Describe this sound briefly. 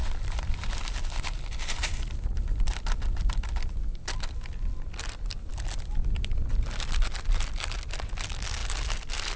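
Wind buffeting the microphone, a heavy low rumble that rises and falls in gusts.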